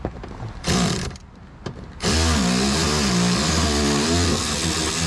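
Red cordless power driver spinning a long extension to back out a dash-retaining bolt at the base of the windshield. A brief run about a second in, then a longer run from about two seconds in, its motor pitch wavering as the bolt loads and frees.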